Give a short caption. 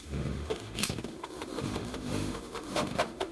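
Two Beyblade Burst tops, one of them Dynamite Belial, spinning in a clear plastic stadium.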